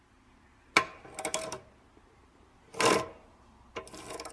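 Metal clicks and knocks from a bench drill press's quill return-spring housing and feed mechanism being worked while the spring tension is set: a sharp click about a second in, a brief clatter, a louder knock about two seconds later, and rattling near the end.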